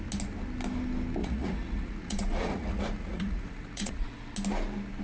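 Irregular clicks of a computer mouse as objects are selected in software, about ten spread unevenly, over a faint low hum.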